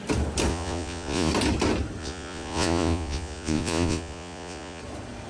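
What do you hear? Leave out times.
A top-load washer's top panel being slid forward and lifted on its cabinet: several separate knocks and scrapes of the panel against the cabinet.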